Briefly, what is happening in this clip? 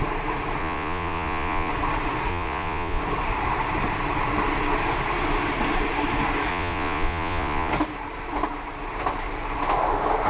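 Steel wheels of a passenger train's last coach running along the rails at speed, heard from the rear of the train, with clicks as the wheels cross rail joints.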